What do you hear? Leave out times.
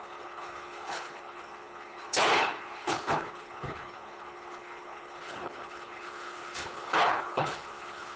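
Pneumatic nail gun firing nails into a loft floor.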